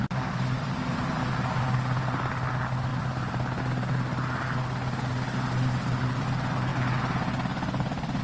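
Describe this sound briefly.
Westland Sea King helicopter hovering low, its rotor and twin Rolls-Royce Gnome turboshaft engines running steadily.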